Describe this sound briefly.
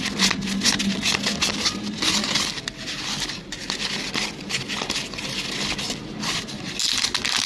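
Clear plastic packaging crinkling and rustling as hands handle and open packs of scrapbook stickers, in several bursts with quieter clicks and handling between.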